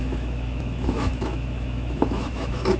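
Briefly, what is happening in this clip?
Kitchen knife slicing raw abalone on a plastic cutting board: soft, irregular taps and scrapes as the blade goes through the flesh and meets the board, over a low steady hum.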